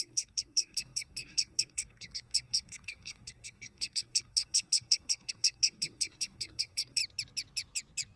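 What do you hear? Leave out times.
Woodpecker nestlings in their tree-hole nest begging nonstop.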